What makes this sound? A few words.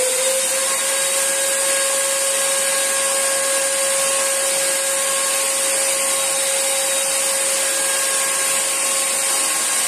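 paint sprayer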